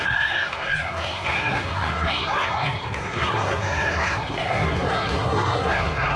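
Crowd of children and adults, many voices talking and calling out over one another at once.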